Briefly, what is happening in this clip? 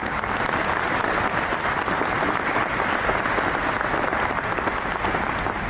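Audience applauding.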